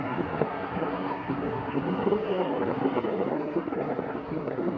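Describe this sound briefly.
F-16 fighter jet engine running as the jet taxis onto the runway: a steady, noisy jet rumble that swells and dips a little in loudness.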